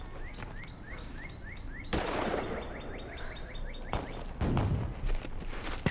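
Woodland ambience with a bird calling in short rising chirps, repeated about three times half a second in two runs. A burst of rustling comes about one and a half seconds in, and several sharp clicks come in the second half.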